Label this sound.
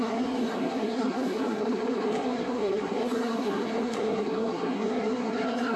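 diesel locomotive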